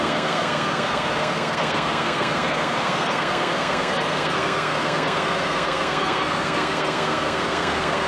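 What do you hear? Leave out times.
Light aircraft's piston engine and propeller running steadily, heard from inside the cabin as a constant drone with a rushing wind hiss over it.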